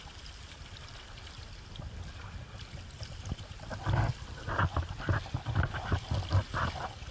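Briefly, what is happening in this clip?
Choppy river water splashing and slapping around a small inflatable boat, with paddle strokes in the water. The splashing comes and goes irregularly.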